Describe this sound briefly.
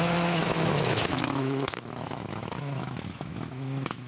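Ford Escort rally car's engine revving hard on a gravel stage, its pitch climbing and stepping down through gear changes as it approaches and passes.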